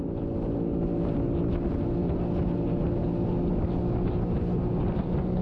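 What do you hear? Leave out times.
Sea-Doo personal watercraft engine running steadily at cruising speed across open water, with wind buffeting the helmet-level microphone.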